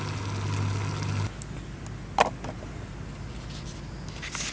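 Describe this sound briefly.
Outdoor ambience during camp coffee preparation.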